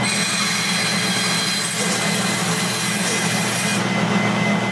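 Bandsaw running and cutting through plywood: a steady motor hum under the hiss of the blade in the wood, with the cutting noise easing about four seconds in.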